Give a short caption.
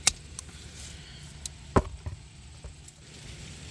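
A steady low rumble with several short, sharp clicks or snaps over it.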